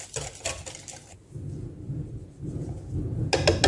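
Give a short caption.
Wire balloon whisk beating a runny egg, sugar and milk mixture in a glass bowl.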